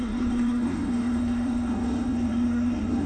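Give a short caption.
B7 Volkswagen Passat's ABS pump motor running under scan-tool activation, a steady loud electric hum, while the brakes are bled to purge air trapped in the ABS module behind a soft pedal.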